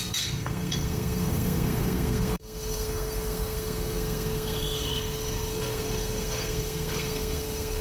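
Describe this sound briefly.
Car radiator being flushed with water from a hose, the water running through the core and splashing out onto a concrete floor, under a steady hum.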